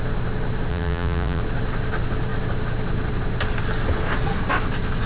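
A steady low electrical hum, with a few faint scratches of a coloured pencil stroking across paper in the second half.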